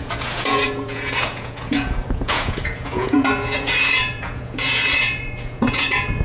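Kitchen utensil clinking and scraping against metal cookware while marinated goat meat is scooped into a roasting tray, several sharp clinks, some ringing briefly.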